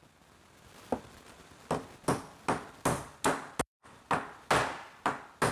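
Steel claw hammer striking a nail into a wooden board: a steady run of about ten sharp blows, two to three a second, starting about a second in.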